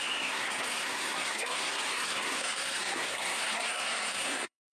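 Shallow, fast-flowing river rushing steadily over a rocky bed, cutting off suddenly near the end.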